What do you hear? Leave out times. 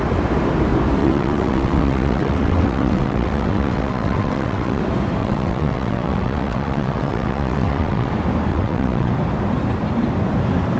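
City street ambience.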